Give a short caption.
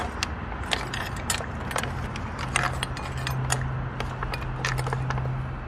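Metal spoon stirring steamed clams in a cast-iron Dutch oven: irregular clinks and scrapes against the clam shells and the pot.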